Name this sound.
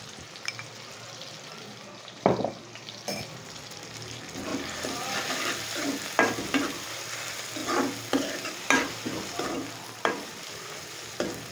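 frying pan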